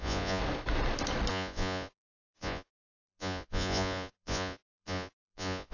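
Computer keyboard and mouse clicks and key taps, coming in short spells broken by dead silence.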